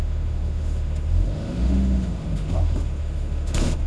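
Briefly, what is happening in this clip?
Cummins inline-six turbo diesel of a 2008 Dodge Ram 2500 running, a steady low rumble heard from inside the cab.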